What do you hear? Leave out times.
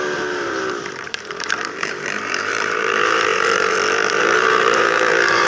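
Racing quad (ATV) engine revving hard on the straights and dropping off into the corners, its pitch rising and falling over and over, with wind rushing past.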